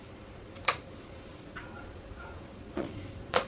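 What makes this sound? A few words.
printer parts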